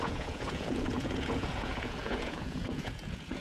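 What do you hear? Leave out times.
Downhill mountain bike riding over rough trail: tyre noise on dirt and rock with frequent irregular knocks and clatter from the bike's chain and frame over bumps.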